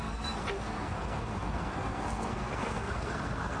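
Street traffic with a steady low rumble, and a passing vehicle whose faint whine rises in pitch over the second half.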